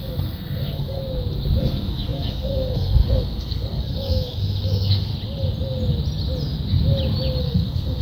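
Birds calling: a run of short, low arched notes, about two or three a second, with faint thin high notes falling in pitch above them, over a low outdoor rumble.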